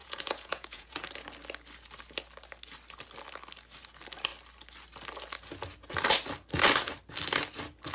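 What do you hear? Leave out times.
Hands squeezing, pressing and stretching soft slime, giving a dense crackle of small sticky pops and clicks that comes in louder bursts a few times.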